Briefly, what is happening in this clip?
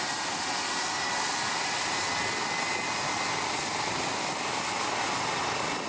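Eurocopter EC 135 twin-turbine helicopter running on the ground before takeoff: a steady turbine and rotor noise, with a high turbine whine that slowly rises in pitch.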